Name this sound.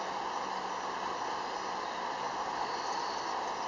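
outdoor ambience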